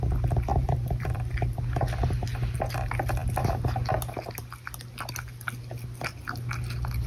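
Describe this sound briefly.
A cat chewing and crunching chopped carrot mixed with bonito flakes from a small ceramic bowl: a run of quiet, irregular crunches and clicks over a steady low hum.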